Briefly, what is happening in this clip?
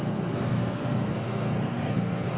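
Steady low rumble of city traffic, with a few short, sharp chips from songbirds, which she takes as a possible warning that a hawk is around.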